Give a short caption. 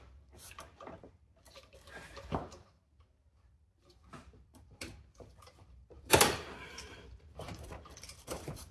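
Scattered metallic clicks and knocks of hand tools working on a SYM Jet 14 scooter engine during dismantling.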